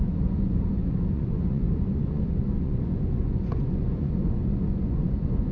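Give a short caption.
Steady cabin rumble inside an Airbus A220 taxiing, its Pratt & Whitney PW1500G geared turbofans running at taxi power.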